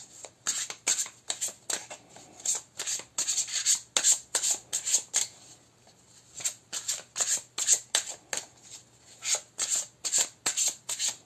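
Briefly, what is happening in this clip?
Tarot deck being shuffled by hand: runs of quick papery card slaps and rubs, with short pauses between runs.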